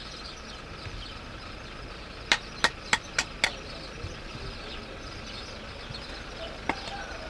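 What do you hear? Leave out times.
Sharp taps of a mason's trowel knocking red bricks down into wet mud mortar, in short clusters of two to five taps with pauses between.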